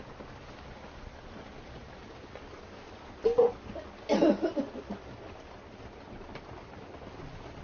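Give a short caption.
Steady rain falling.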